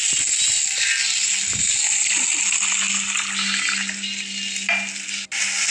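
A steady sizzle of food frying in a pan on a gas burner, with a low steady hum joining about one and a half seconds in. The sound breaks off sharply near the end.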